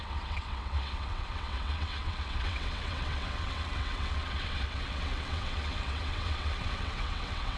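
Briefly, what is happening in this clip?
Rental go-kart engine running hard, heard from the driver's seat with heavy wind rumble.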